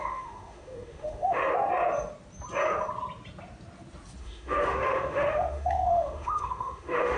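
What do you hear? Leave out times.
Caged decoy dove cooing in short repeated phrases, in bouts of several calls with pauses between.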